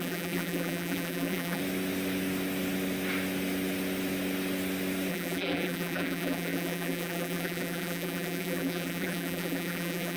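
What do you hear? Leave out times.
Steady low hum of room equipment, with a few short knocks and clatters.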